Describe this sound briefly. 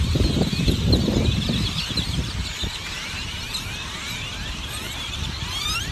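A huge flock of grackles calling all at once: a dense din of many short, rising squeals.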